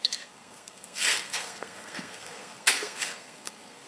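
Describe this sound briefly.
Small metal clicks and clinks as valve keepers and spring retainers are worked out of a Honda Ridgeline cylinder head under a valve spring compressor.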